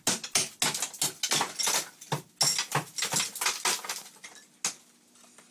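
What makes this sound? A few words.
tile debris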